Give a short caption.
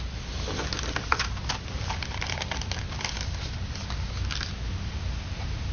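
Handling noises of a CD package: a paper lyric booklet being closed and a disc drawn from its clear plastic inner sleeve, giving scattered crinkles, rustles and small clicks.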